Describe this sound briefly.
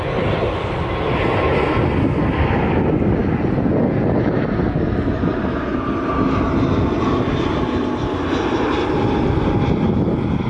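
Distant, steady rumble of a four-engine Boeing 747's jet engines cruising high overhead, heard from the ground.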